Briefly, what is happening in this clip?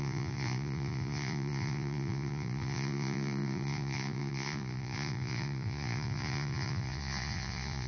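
Small-block Chevy V8 in a lifted stepside Chevy mud truck running under steady throttle through a mud bog, with the revs dipping and rising a few times.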